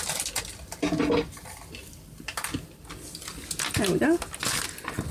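Light handling sounds at a tabletop: a few soft rustles and small clicks as a paper towel is worked against a gingerbread house, with two short bits of voice, about a second in and about four seconds in.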